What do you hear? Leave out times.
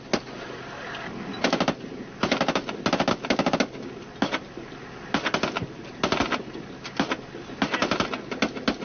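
Gunfire from M16-type rifles and machine guns.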